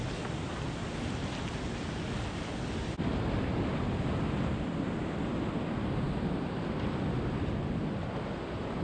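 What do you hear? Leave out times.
Whitewater creek rapids rushing loudly and steadily around a kayak running the drops, with wind buffeting the microphone.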